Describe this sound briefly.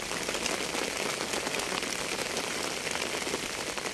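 Steady rain: an even hiss of many drops with fine scattered drop ticks, holding at one level throughout.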